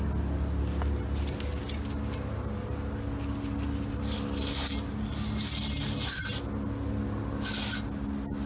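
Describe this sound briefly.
Steady, high-pitched trill of insects.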